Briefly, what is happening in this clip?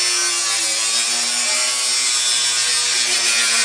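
Electric die grinder grinding off the edge of the aluminium front fender, a rasping whine whose pitch dips a couple of times as the bit bites into the metal.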